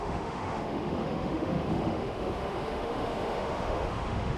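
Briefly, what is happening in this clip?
Sea surf breaking and washing over rocks, with wind buffeting the microphone.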